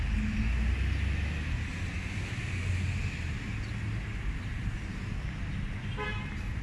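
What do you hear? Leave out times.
Street traffic running with a steady low rumble.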